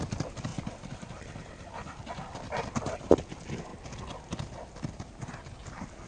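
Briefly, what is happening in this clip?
Footfalls crunching in snow, in irregular flurries of short, soft steps.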